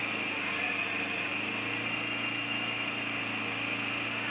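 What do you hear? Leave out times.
Diesel engine of asphalt-paving machinery running steadily at constant speed, a continuous drone with a low hum and no change in pitch.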